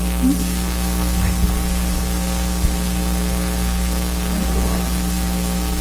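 Steady electrical mains hum with a faint hiss, unchanging throughout, with a few very faint small handling noises.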